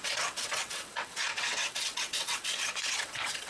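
Scissors cutting a sheet of paper: an irregular run of short snips, a few each second.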